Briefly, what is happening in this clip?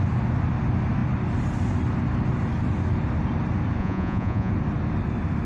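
Steady low engine rumble with a constant hum under it, unchanging throughout.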